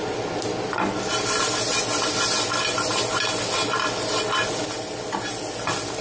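Small breaded silverside baitfish sizzling in a frying pan with scallions. From about half a second in, the pan is tossed and shaken, giving a run of irregular knocks and clatters, and the sizzle grows louder while the tossing goes on.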